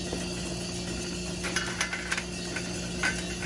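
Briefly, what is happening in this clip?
Multi-barrel coffee sample roaster running with a steady hum, with scattered sharp pops of coffee beans in first crack.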